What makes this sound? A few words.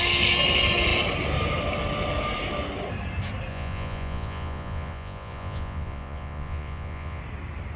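train horn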